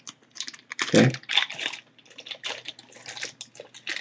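Irregular light crinkles and clicks of a clear ziploc-type plastic package being handled.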